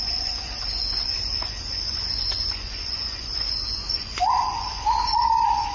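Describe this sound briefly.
A bird calling in groups of two or three short notes, each starting sharply and sliding a little downward.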